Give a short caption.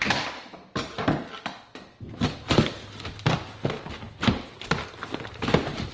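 Drywall being broken out of a framed wall with a hammer and torn away by hand: a run of irregular knocks and cracks of breaking gypsum board.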